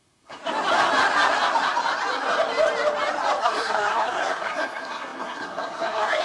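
Laughter from many people at once, breaking in suddenly about half a second in and carrying on steadily.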